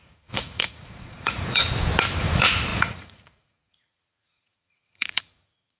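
Stone knocking on a nut against rock as a macaque cracks it open: about seven sharp knocks over two and a half seconds with a rough scraping under the later ones, then two faint clicks near the end.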